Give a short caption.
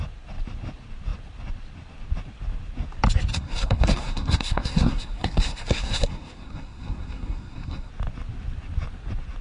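Wind buffeting a chest-mounted action camera's microphone, a steady low rumble.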